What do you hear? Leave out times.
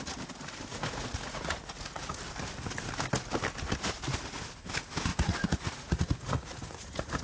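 Irregular clacking and knocking: many short, sharp impacts at an uneven pace, some louder than others.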